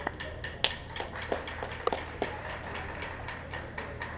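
Irregular sharp wooden clacks, several a second, the sound of rattan escrima sticks knocking together, some ringing briefly; the strongest comes a little under a second in.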